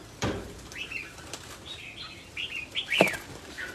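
Birds chirping in short, high calls, with two brief sharp noises about half a second and three seconds in.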